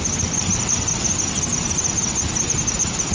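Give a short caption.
A steady chorus of summer insects, a high continuous buzz made of rapid even pulses, with soft low thumps underneath from a young horse's hooves cantering on grass turf.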